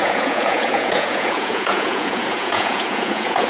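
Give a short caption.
Shallow stream running over rocks.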